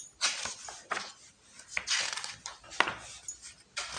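Paper rustling as the pages of a drawing book are flipped, in several short swishes, with a sharp tap of the page or book about three seconds in.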